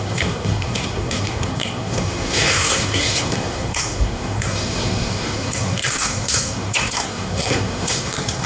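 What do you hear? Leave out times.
Close-up eating of cooked crab claws: shells cracking and crunching between the teeth, with chewing and sucking at the meat, in many short sharp crackles one after another.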